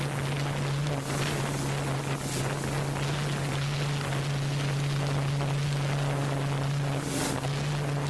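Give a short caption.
Wind noise on the microphone over a steady low two-note hum.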